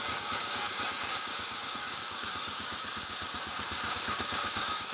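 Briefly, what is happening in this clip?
Vertical band sawmill running and ripping a long wooden plank lengthwise: a steady high whine over a rapid, even low beat from the machine's drive.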